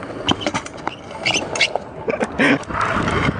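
Stunt scooter grinding along a concrete skatepark ledge, a short scraping hiss in the first half-second, followed by scattered clacks and knocks of the scooter's wheels and deck on concrete.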